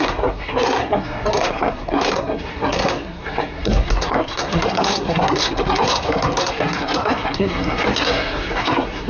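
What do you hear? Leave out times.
Hand socket ratchet wrench clicking in quick runs of strokes as it tightens nuts onto the bolts that hold a sailboat traveler track to the deck.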